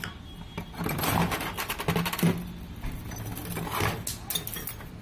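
Metal clicking, clinking and scraping as the gears and synchro rings on a Mahindra Bolero 4x4 gearbox shaft are handled and moved, loudest a second or two in.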